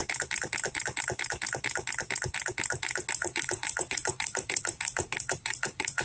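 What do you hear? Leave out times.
Hand-built model hit-and-miss solenoid engine ticking steadily.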